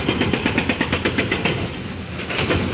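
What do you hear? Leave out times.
Hydraulic rock breaker on an XCMG XE210 excavator hammering sandstone blocks.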